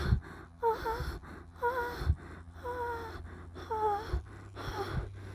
Sound effects > Human sounds and actions
Using a new toy with my vibrator
Trying out a new "monster" dildo I got, 5/5 stars! Sorry about the vibrator noise.